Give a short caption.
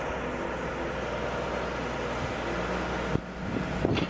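John Deere backhoe loader's diesel engine running steadily, with a higher tone rising in it at times as the backhoe works.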